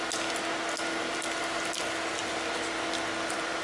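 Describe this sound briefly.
A puppy gnawing on a chew stick: scattered small clicks and crunches at irregular intervals.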